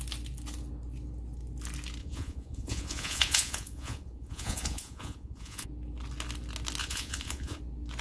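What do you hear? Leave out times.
Floam slime worked by hand, stretched, squished and pressed flat.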